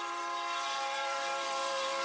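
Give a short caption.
Diesel freight locomotive's multi-chime air horn sounding for a grade crossing.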